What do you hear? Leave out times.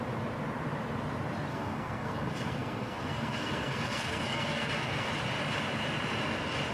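A car rolls slowly across an asphalt parking lot pushing a metal shopping cart caught on its front bumper, the cart rattling and scraping along the pavement.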